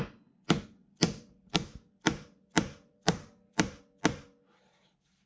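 Mallet knocking a bow tie inlay down into its glued, routed recess in a wooden slab: about ten sharp knocks, roughly two a second, that stop about four seconds in.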